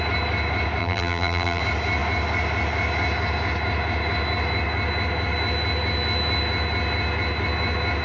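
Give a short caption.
Diesel locomotive engine idling steadily with a deep, even hum and constant overtones.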